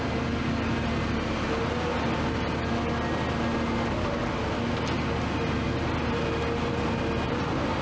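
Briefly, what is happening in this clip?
Cat 336F demolition excavator's Cat C9.3 diesel engine running steadily close by, with a steady humming tone over the engine's rumble.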